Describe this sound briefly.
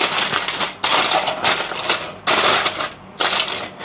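Aluminium foil crinkling and crumpling in irregular bursts with short pauses as it is folded and wrapped around a steak.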